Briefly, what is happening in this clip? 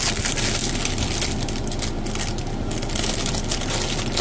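Clear plastic bag of silicone flower beads crinkling as it is handled and rummaged through, a run of small crackles.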